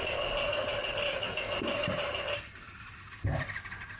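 A small electric RC toy motor whines steadily and stops about two and a half seconds in. A knock follows about a second later, then a higher-pitched motor whine starts near the end.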